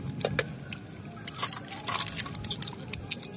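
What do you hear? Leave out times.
Cutlery clicking and clinking against plates and bowls as people eat.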